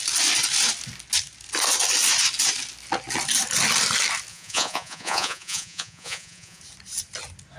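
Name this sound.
tissue paper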